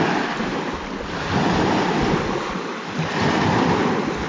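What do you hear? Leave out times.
Small Great Lakes waves breaking and washing up on a sandy beach.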